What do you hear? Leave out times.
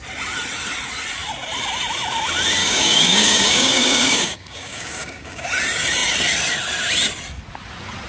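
Axial Wraith Spawn RC rock crawler's electric motor and geared drivetrain whining in stop-start bursts as it crawls over rock and dirt.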